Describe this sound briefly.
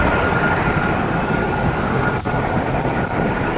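Steady road and wind noise inside a moving vehicle, with a thin high whine held over the rush.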